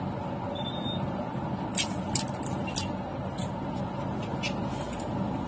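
Steady low rumble of traffic and a car's engine heard from inside the car's cabin. Several short, sharp ticks and hisses come in the middle stretch.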